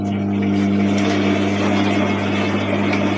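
Electrolux Time Manager front-loading washing machine running: a steady machine hum with a low drone comes on right at the start and holds.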